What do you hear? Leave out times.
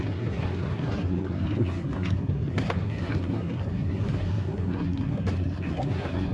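Steady low engine hum, with a few faint clicks over it.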